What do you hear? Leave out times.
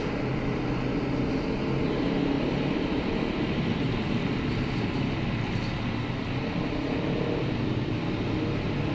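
Vespa Sprint S scooter's single-cylinder four-stroke engine running steadily at cruising speed, heard from the rider's seat with road and wind noise.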